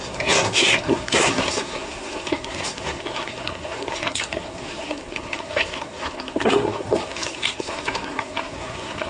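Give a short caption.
Eating sounds: braised beef rib meat torn from the bone, bitten and chewed in wet, crunchy bursts separated by quieter stretches.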